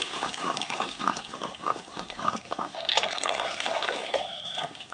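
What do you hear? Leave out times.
Boiled young jackfruit and its cooking water poured from a metal pot into a wicker basket to drain.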